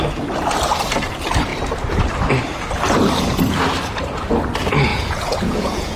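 Splashing and knocking of a small rowboat being paddled with a wooden plank, with wind rumbling on the microphone.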